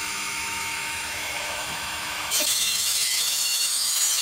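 Dremel rotary tool with an abrasive cut-off disc grinding through a VCR's sheet-metal lid: a steady high whine, which gets much louder about two and a half seconds in.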